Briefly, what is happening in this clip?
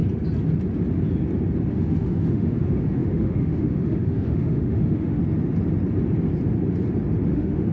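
Cabin noise of an Airbus A320-family airliner on its landing rollout just after touchdown: a loud, steady low rumble of engines, wheels and rushing air, heard from inside the cabin.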